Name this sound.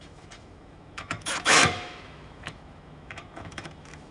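drill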